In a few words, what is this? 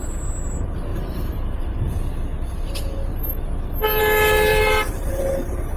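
vehicle horn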